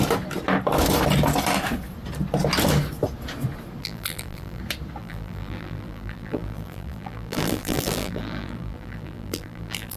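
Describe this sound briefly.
Grey plastic model sprue being handled and cut with sprue cutters.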